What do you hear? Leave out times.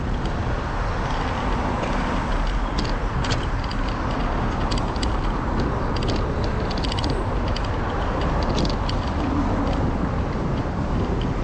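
Steady low wind rumble on a bike-mounted action camera's microphone while cycling along a paved path. Scattered light clicks and rattles run through it.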